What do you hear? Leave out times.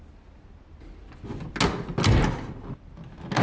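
Hard plastic knocks and clicks from a toy Miele washing machine.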